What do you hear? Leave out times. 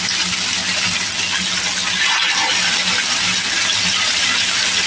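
Egg, tofu and spring-onion batter sizzling in hot oil in a square metal pan.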